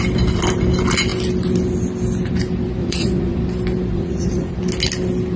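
Dried karot (wild yam) chips rustling and clicking against each other and a ceramic dish as a hand stirs and lifts them: faint scratchy rustles and small clinks, with one sharper click a little past two and a half seconds in.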